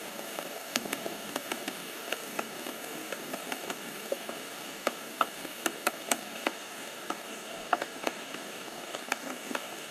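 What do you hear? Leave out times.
Kitchen knife dicing peeled potatoes on a wooden cutting board.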